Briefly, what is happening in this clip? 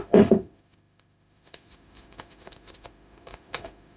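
Folded paper slips rustling and crinkling as a hand rummages through them in a plastic bucket.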